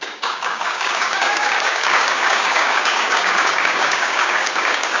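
Audience applauding steadily, dense clapping from a room full of people.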